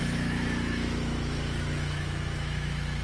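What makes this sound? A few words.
pressure washer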